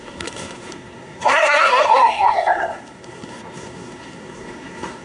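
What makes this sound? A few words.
girl's voice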